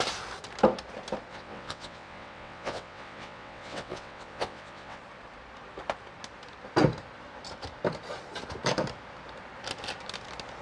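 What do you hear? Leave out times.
Plastic window tint film being handled: crackling and crinkling as its clear release liner is peeled off, with sharp snaps.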